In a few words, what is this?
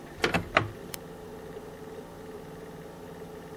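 keyboard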